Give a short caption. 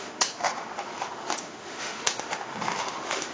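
Fluted pastry wheel rolling across thin sheets of dough on a hard countertop, one cut after another.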